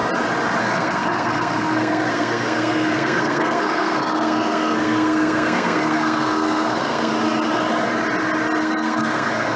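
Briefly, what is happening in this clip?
Hoover Elite 600 upright vacuum cleaner running steadily as it is pushed back and forth over carpet: the 6-amp motor and fan drone, with the dual-row bristle brush roll turning against the pile.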